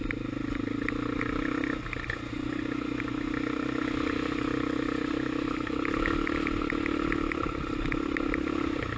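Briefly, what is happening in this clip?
Honda 400EX quad's single-cylinder four-stroke engine running steadily under way.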